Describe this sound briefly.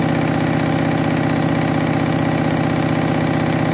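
Front-loading washing machine running with its drum turning a load of wet towels: a steady motor hum that does not change.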